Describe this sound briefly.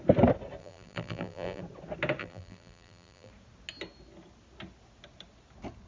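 Metal hand tools and engine parts clicking, scraping and clinking while a mini chopper's small gas engine is taken apart by hand.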